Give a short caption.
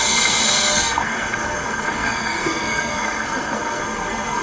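Underwater sound of scuba breathing.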